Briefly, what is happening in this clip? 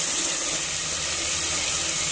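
Onion paste and ginger-garlic paste frying in hot oil in an aluminium pressure cooker.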